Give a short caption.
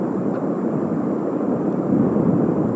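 Steady, even outdoor rushing noise picked up by an outdoor nest-camera microphone, with a few faint ticks.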